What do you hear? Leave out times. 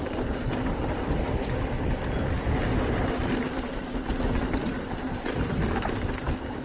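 Mountain bike riding fast down a dirt singletrack: a continuous rumble of knobby tyres on the ground, with the bike rattling and knocking irregularly over bumps.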